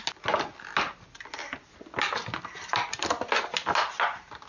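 Plastic toy packaging crinkling and rustling as it is handled, in a run of irregular crackles that come thicker in the second half.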